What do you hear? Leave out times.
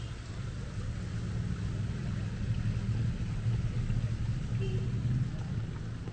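Street traffic in the rain.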